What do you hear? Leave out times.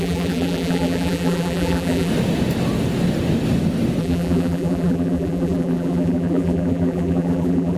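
Airbus A319 jet engines heard from inside the cabin during the takeoff roll.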